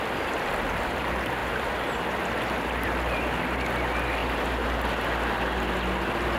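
Steady rush of a flowing river along a stony bank, an even wash of water noise that holds at one level throughout.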